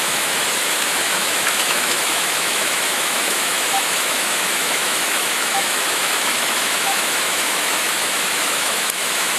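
Heavy sleet falling steadily outside an open window, a dense, even hiss like heavy rain.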